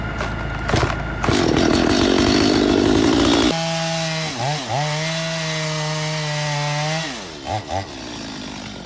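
Stihl MS 250 two-stroke chainsaw at full throttle on a fallen tree trunk. It runs loud and rough for about two seconds, then settles into a steady high whine that dips twice in pitch as the chain bites. Near the end the pitch falls away as the throttle is released, followed by two short throttle blips.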